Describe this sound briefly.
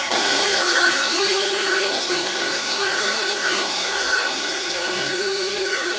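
Two electric high-speed stainless-steel grain mills grinding grain and almonds, their motors running together with a loud, slightly wavering whine.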